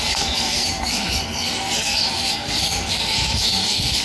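A flock of caged small birds chirping and chattering together, a steady high-pitched twittering.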